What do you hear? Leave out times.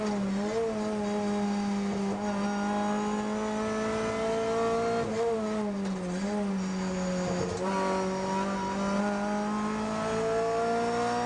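Renault Clio Cup race car's four-cylinder engine at full load, heard from inside the cockpit: its note climbs steadily and drops sharply at each gear change, with dips where the car slows for corners.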